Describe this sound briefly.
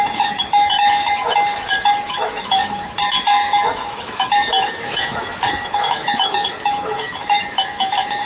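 Bells on grazing sheep clinking and ringing without a break, a steady jangle of many small strikes.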